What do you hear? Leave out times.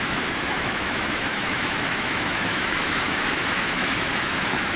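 Steady rushing of running water, an even noise that does not change.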